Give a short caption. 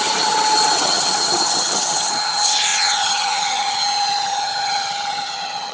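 Twin electric ducted fans of a Freewing Su-35 model jet whining at full throttle on the takeoff roll.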